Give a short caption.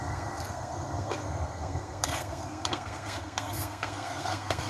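Sugar syrup with peeled tomatoes and almonds boiling in a stainless steel pot, a steady bubbling rumble. A few light clicks and knocks stand out from it.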